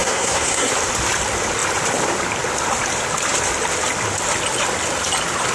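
Creek water flowing over rocks: a steady rushing trickle, with a few faint clicks.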